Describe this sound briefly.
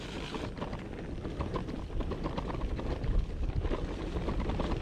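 Mountain bike descending a rough downhill trail: wind rushing over the microphone, tyre noise on dirt and many small knocks and rattles from the bike over bumps.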